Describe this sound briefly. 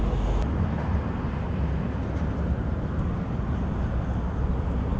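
Steady outdoor background noise.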